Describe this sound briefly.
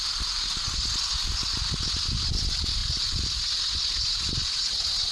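Outdoor ambience on an open slope.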